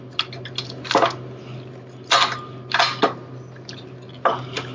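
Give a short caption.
Irregular light metallic clicks and knocks as an alternator is shifted in its mounting bracket and its lower mounting bolt is fed through and started by hand. A steady low hum runs underneath.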